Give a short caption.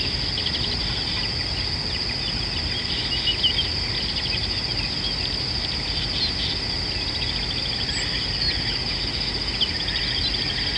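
Savanna ambience: a steady, high-pitched insect drone with many birds chirping and calling over it.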